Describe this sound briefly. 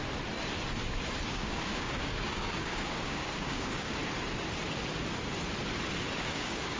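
Swollen Cauvery River floodwater rushing and surging across a road, a steady rushing noise.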